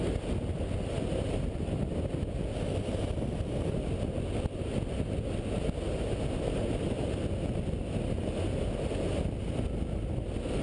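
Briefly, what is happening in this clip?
Off-road vehicle running steadily along a dirt track, its engine heard through heavy, low wind rumble on the mounted camera's microphone.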